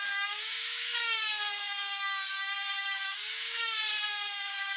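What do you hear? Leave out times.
Electric orbital sander running against the wooden top of a bookcase, a steady high whine whose pitch rises and dips a few times. It starts and cuts off abruptly.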